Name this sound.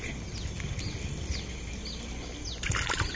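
bird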